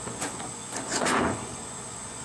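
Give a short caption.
Irregular metal clunks and knocks from handling the aluminium Hydro-Gear pump housing and setting it in a bench vise.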